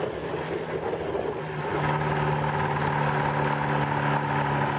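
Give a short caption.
Ultralight trike's engine running steadily as it rolls over grass.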